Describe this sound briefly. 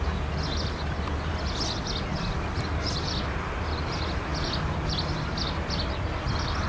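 Low, steady rumble of distant jet engines.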